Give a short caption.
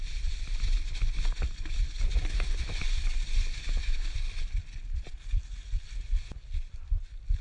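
Mountain bike rolling along a dirt trail covered in dry fallen leaves: tyres crunching and hissing through the leaves, with scattered knocks and rattles from the bike. Heavy wind buffeting on the handlebar-mounted action camera's microphone runs underneath.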